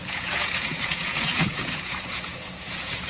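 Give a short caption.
Microwave oven running while it heats food: a steady hum with a fan's hiss, with a few knocks of dishes.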